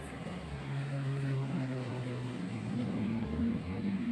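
Low steady hum of a nearby motor vehicle engine running. Its pitch steps up about halfway through.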